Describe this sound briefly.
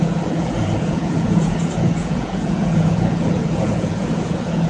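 A steady low mechanical hum with a constant droning tone over background noise.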